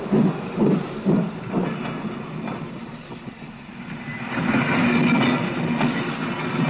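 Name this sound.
steam train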